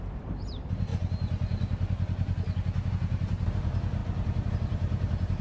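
A vehicle engine idling with a low, rapid, even throb that starts about half a second in, with a few bird chirps above it.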